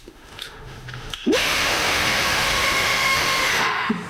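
A person chewing crunchy food with faint crunching clicks, then, about one and a half seconds in, a loud steady harsh noise that lasts over two seconds and cuts off suddenly near the end.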